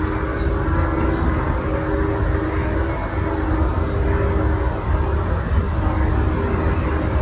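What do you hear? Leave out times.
Background ambience.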